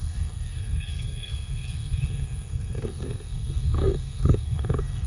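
Long-tailed macaques close by, giving a run of short, soft grunts from about halfway through, over a steady low rumble and a thin high whine.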